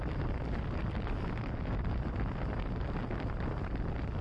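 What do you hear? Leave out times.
A vehicle on the move with heavy wind buffeting the microphone: a steady, loud, deep noise with no let-up.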